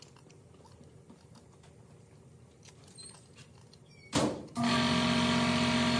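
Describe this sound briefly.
A few light metal taps and clicks of hand tools.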